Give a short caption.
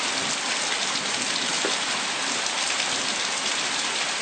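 Heavy thunderstorm downpour: a steady, dense hiss of rain pouring onto the ground, roof and vehicles.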